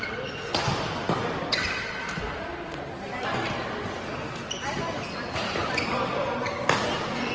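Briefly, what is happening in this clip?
Badminton rally in a large echoing hall: a string of sharp racket-on-shuttlecock hits, with voices from players around the hall underneath.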